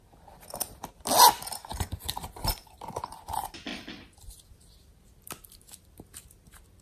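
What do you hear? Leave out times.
Glossy slime being stretched and pulled apart by hand, giving crackling, tearing and popping sounds in two bursts.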